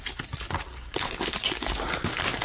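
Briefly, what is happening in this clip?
Plastic shrink-wrap on a Donruss football card blaster box being torn and crinkled off by hand.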